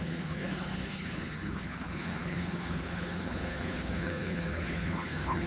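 An engine running steadily at an even pitch, a continuous drone with no revving.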